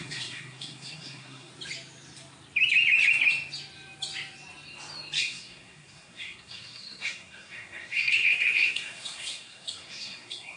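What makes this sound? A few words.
zebra dove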